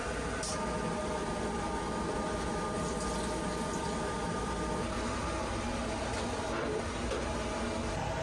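Steady running noise of the Sunrise Express sleeper train, heard inside its small toilet compartment. Partway through, water runs briefly from the sensor tap into the sink. Near the end come two plastic clunks as the fold-down baby seat and its chest guard are handled; these are the loudest sounds.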